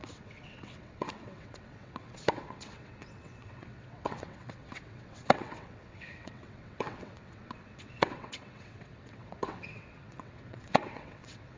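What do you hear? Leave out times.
Tennis rally.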